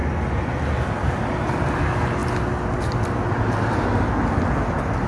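Steady low background rumble of urban surroundings, with a faint steady hum through the first half and no distinct events.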